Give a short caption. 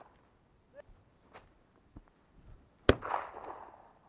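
Shotgun shots.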